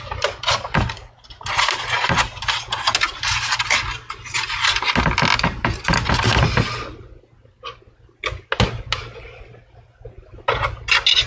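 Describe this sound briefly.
Metal hard-drive cage being pushed and worked loose inside an all-in-one PC's plastic chassis.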